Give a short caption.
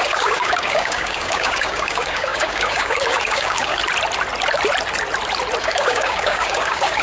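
Steady trickling and gurgling of running liquid, with fine crackles throughout and no pauses.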